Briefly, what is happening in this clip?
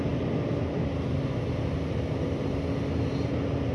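Pindad excavator's diesel engine running steadily under working load as it moves its boom and bucket, a constant drone with an unchanging hum.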